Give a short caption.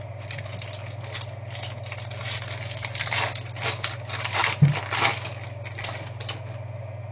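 Trading cards and a clear plastic card holder being handled on a table.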